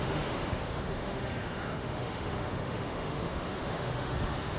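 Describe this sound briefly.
Ocean surf breaking and washing up the sand in a steady rush, with sea wind buffeting the microphone.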